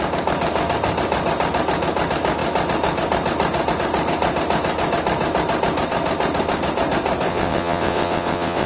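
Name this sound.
embroidery machine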